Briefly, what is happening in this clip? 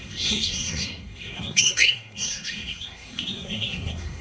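Caged European goldfinches and canaries singing: a continuous run of quick twittering, warbling phrases, over a steady low hum.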